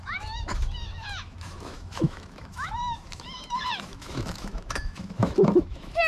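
Children's high-pitched voices calling and shouting without clear words, in three short bursts, with a few clicks and knocks between.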